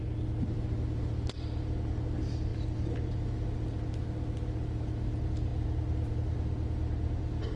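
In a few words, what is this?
hum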